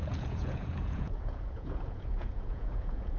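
Wind buffeting the camera microphone as a steady low rumble, with water sloshing against the rocks.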